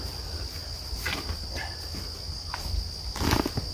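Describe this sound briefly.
Steady high-pitched drone of insects in the surrounding grass.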